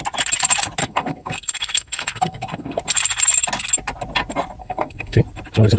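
Irregular light metallic clicks and clinks of a brake caliper piston wind-back tool being fitted by hand, its threaded body and adapter knocking against the caliper.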